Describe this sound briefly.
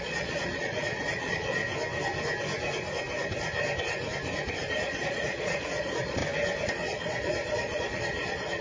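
Model Stirling engine running steadily on its burner flame: a fast, even rasping whirr from its piston, crank and spinning flywheel.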